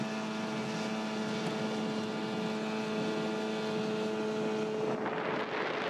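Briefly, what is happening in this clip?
Small boat's motor running at a steady pitch while under way.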